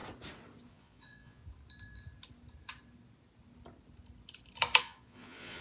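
Modified Litex Telluride ceiling fan running with a faint steady hum. A scatter of light, ringing ticks and clicks comes about a second in, and one louder sharp click follows near five seconds.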